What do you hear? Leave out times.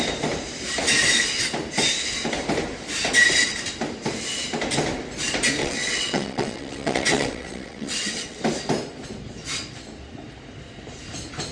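Two coupled Irish Rail DART 8600-class electric units pulling away and rolling past. Their wheels squeal in a high steady tone for much of the time, over a run of sharp irregular clicks and clatter from the wheels on the track.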